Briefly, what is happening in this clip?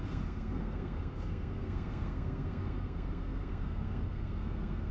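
Motorboat engine running steadily under way, heard from inside the wheelhouse as a loud, even low drone. A few short knocks come now and then as the boat meets waves and spray hits the windows.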